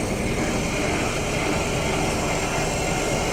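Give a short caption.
HO-scale brass F7 diesel model's electric motor and gearing running quietly as it rolls along the track, a low steady hum and hiss with a few faint clicks in the later part.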